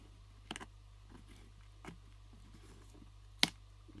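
A few small clicks and taps from a thin pry blade worked along the edge of a smartphone's back cover as it is cut free of its adhesive, with one sharp, louder click near the end.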